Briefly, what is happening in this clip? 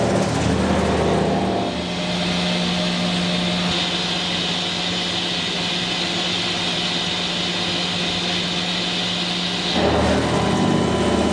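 Kitamura Bridgecenter-6G double-column machining center heavy face milling S50C steel with a 100 mm five-insert face mill at 955 rpm, 5 mm deep. The spindle runs with a steady hum and high hiss.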